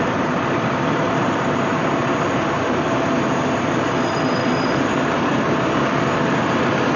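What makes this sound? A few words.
fire truck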